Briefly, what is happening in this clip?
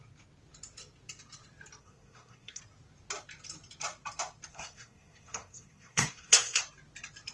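Irregular small clicks, taps and scrapes as Romex cable is fed through its connector into the plastic junction box of a canless LED recessed light and the box is handled.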